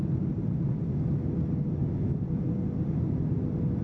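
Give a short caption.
Steady cabin noise of a Boeing 737-800 on final approach, heard from a window seat over the wing. A low rumble of engines and airflow carries a steady hum above it.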